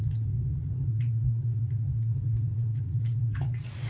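A steady low hum with a few faint, scattered clicks, about one a second, as the front zipper and hook fastenings of a black shapewear bodysuit are handled.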